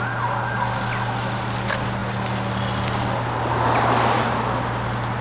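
Electric driveway gates opening, their motor giving a steady low hum that starts abruptly, with a single click about one and a half seconds in.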